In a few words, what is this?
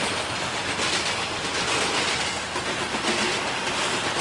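freight train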